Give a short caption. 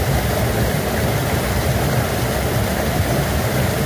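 Steady rushing of water, a dense even noise with a deep rumble underneath.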